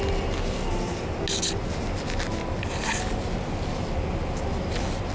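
Steady low room rumble, with two brief soft rustling scrapes about one and two and a half seconds in.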